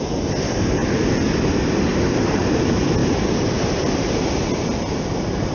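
Ocean surf washing up the sand in a steady rush of noise, with wind on the microphone; it swells a little at the start and then holds level.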